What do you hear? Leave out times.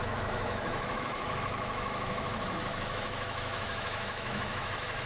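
A car engine idling steadily, with a steady hum and a few held tones.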